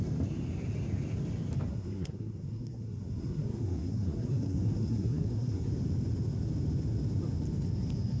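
Airliner cabin noise during the climb after takeoff: the steady low rumble of the engines and airflow heard from a seat over the wing, with a thin steady high whine above it from about two and a half seconds in.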